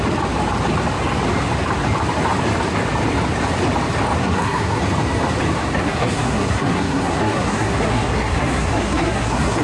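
Steady rumble and rattle of an airport moving walkway running, heard close by within the general din of a busy concourse.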